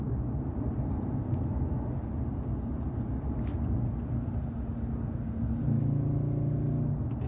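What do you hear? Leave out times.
Supercharged 6.2-litre V8 of a Dodge Durango SRT Hellcat, heard from inside the cabin while driving. The engine note climbs and drops with the throttle several times over steady road noise.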